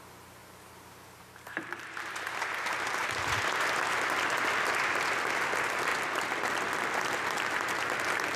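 Congregation applauding: the clapping starts suddenly about one and a half seconds in after low room tone, stays strong and dense, then begins to thin out near the end.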